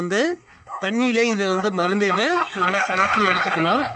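A man talking over a flock of domestic turkeys clucking and calling around him; the bird calls grow busier in the last second or so.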